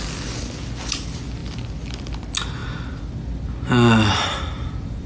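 A man's soft breath out, then a short voiced sigh with a slightly falling pitch about four seconds in; two small sharp clicks fall in between.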